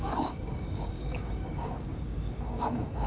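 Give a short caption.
A hand mixing cauliflower florets with dry gram flour and spices in a steel bowl: soft rubbing and scraping, with scattered small clicks of the pieces against the metal.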